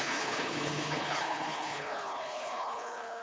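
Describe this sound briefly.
Small high-revving engine, likely a racing kart engine.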